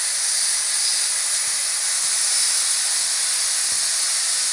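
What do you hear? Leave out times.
Compressed air from an SCBA cylinder hissing steadily through the inflation valve into the tube of an inflatable rescue boat.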